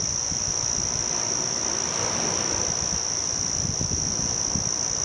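Insects droning: one steady, unbroken high-pitched buzz, with a low, uneven rumble underneath.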